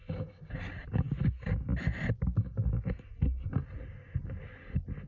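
Wind buffeting a 360° camera's microphones in irregular low rumbling gusts, with uneven knocks of handling noise as the camera is carried on a selfie stick.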